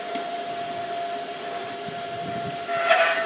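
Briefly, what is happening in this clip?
Steady whine of the electric auxiliary blower on a coal-fired live steam locomotive's stack, drawing the fire while steam pressure is still too low for the steam blower, over a soft hiss.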